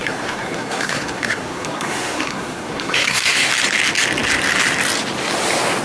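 Rustling and crinkling, with a louder stretch of crackling for about two seconds in the middle.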